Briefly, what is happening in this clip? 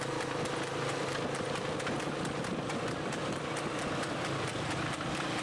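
Hooves of a driving horse clip-clopping in a continuous quick run, over a steady low hum.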